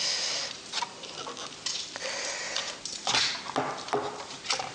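Eating sounds: noodles slurped from cup ramen in a couple of short bursts, then chopsticks clicking sharply against bowls about five times in the second half.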